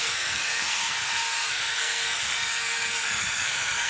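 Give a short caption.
Crankshaft grinder and belt polisher running, with a 400-grit belt and rouge polishing a crankshaft rod journal down to final size.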